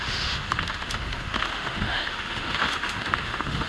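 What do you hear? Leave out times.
Mountain bike descending fast on a loose gravel and dirt forest track: tyres crunching over stones, with rattling and many sharp clicks from stones and the bike, and wind buffeting the microphone as a low rumble.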